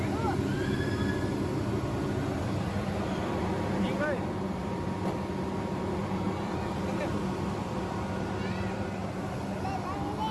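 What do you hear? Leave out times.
Steady din of a busy indoor play area: scattered voices over a continuous mechanical hum.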